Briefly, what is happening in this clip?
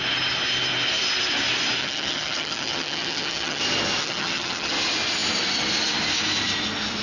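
Business jet's turbofan engines whining as it flies past on landing approach.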